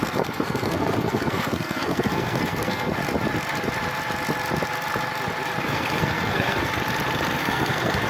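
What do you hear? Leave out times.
Motor vehicle engine running steadily while driving, with frequent small knocks and rattles.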